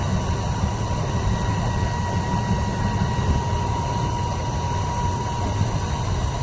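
Steady background hiss with a faint, constant high whine and no distinct events: room tone.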